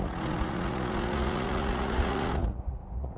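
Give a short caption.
Audi RS Q8's 4.0-litre twin-turbo V8 accelerating hard: the engine note climbs, drops at an upshift and climbs again. A spell of steady road and engine noise follows.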